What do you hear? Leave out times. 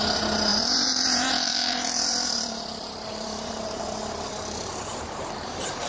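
Arrma Kraton 8S electric RC monster truck driving on a dirt track: its brushless motor and drivetrain whine, rising and falling in pitch with the throttle.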